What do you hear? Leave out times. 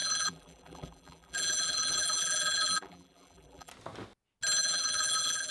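A Nokia mobile phone's alarm tone rings in three bursts.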